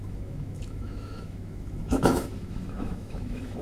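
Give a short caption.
A person chewing food close to the microphone, with scattered sharp clicks and knocks against steel bowls and a steel plate.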